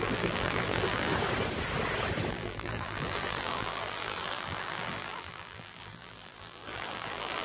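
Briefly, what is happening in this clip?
Wind rushing over the microphone of a moving skier, mixed with skis hissing and scraping over packed snow.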